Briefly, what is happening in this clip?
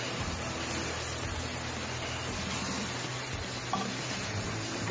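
Pork sizzling in hot oil in a nonstick pan as a wooden spatula stirs and turns it.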